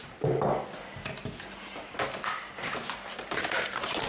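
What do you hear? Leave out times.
A large silicone pastry mat being lifted off a wooden tabletop and folded up, with irregular knocks and thumps as it is handled.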